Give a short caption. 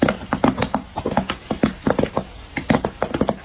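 Popcorn kernels popping in a large metal wok over a wood fire.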